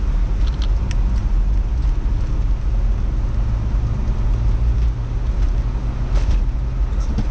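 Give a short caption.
Car driving along the road: steady low engine and road rumble.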